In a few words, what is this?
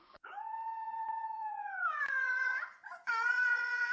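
puppy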